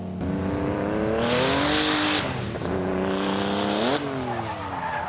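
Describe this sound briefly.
Drift cars sliding on track, their engines revving up and down again and again as the throttle is worked, with tyres squealing and skidding over the top.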